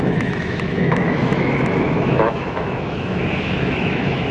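Aircraft engine running: a steady rushing rumble with a high whine over it that rises a little, growing louder about half a second in.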